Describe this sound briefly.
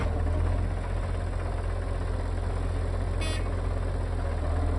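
Diesel engine of a JCB 3DX backhoe loader running steadily under load as the backhoe digs and loads soil.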